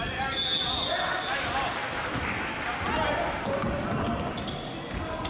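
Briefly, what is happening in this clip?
Basketball bouncing on a hardwood court during play, with voices calling out, all echoing in a large gym hall.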